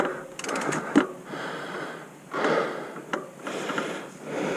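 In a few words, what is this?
breathing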